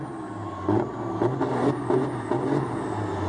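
Semi-truck tractor's diesel engine running under load, with a steady low drone, as its rear drive tires spin in a smoky burnout.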